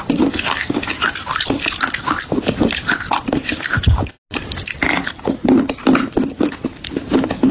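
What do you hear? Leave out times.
Close-miked biting and chewing of fresh fruit.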